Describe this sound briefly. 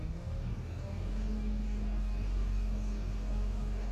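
Hydraulic excavator's diesel engine and hydraulics heard from inside the cab.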